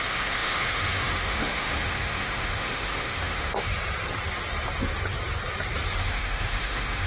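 Water sizzling and hissing in a hot frying pan of vegetables, slowly dying down as it steams. One sharp click about three and a half seconds in, and a fainter one about a second later.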